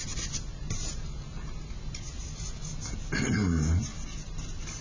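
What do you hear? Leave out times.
Charcoal scratching and rubbing on drawing paper in short, irregular strokes.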